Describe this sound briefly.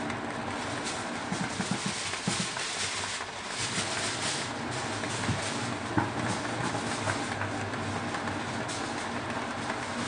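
Steady rumble and hum of a gas stove burner heating a foil-wrapped tilapia packet.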